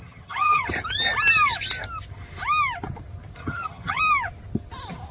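Newborn kittens crying: a run of about six short, high-pitched mews, each rising and falling in pitch, two of them overlapping about half a second in.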